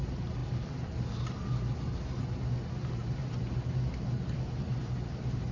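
Steady low hum of a running machine in the background, with faint handling noises as wires are pushed into a channel in a metal microscope base.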